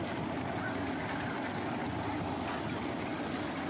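Steady rushing, rumbling vehicle noise.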